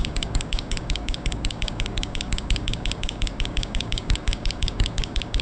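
An Akko CS Rose Red linear mechanical keyboard switch held close to the microphone and pressed and released by hand over and over. It gives a quick, even run of light plastic clicks, about six or seven a second.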